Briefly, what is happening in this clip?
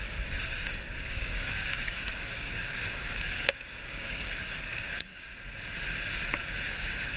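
Wheeled dog-sled rig rolling over packed snow: a steady hiss and crunch from the tyres, with a few sharp knocks and rattles from the frame.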